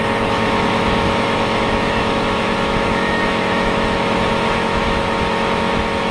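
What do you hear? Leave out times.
Motorboat engine running steadily at cruising speed, with a steady drone and whine, mixed with wind and water rushing past the hull.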